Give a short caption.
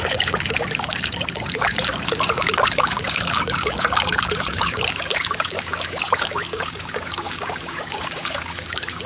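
Water splashing and trickling without a break, like water being poured or churned at the surface, over a steady low hum.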